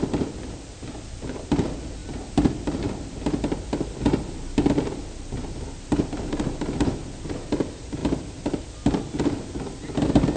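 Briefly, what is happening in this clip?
Aerial fireworks shells bursting close to the launch site, heard from inside a car.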